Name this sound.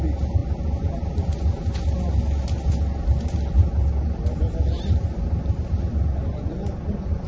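boat engine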